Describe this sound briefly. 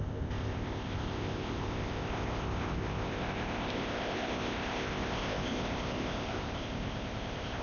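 Water rushing and splashing as a vehicle drives through floodwater, over the low steady run of its engine, with wind buffeting the microphone.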